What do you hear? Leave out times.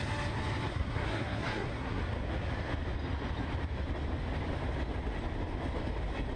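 Union Pacific SD70ACe-led freight train approaching.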